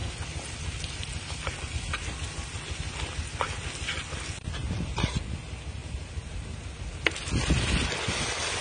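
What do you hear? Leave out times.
Chili, garlic and shrimp-paste mix frying in a large metal wok, stirred with a metal ladle that clicks and scrapes against the pan.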